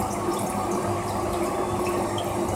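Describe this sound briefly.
Aquarium filter running: a steady low electric hum under continuous trickling water.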